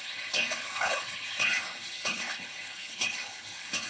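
A spatula scraping and knocking against a metal kadai, about six strokes, as chicken pieces are stirred in spiced oil over a steady sizzle. The chicken is being fried down in its masala.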